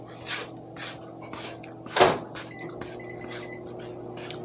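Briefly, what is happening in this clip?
Metal spoon scraping and scooping food across a plate in short, irregular rubbing strokes.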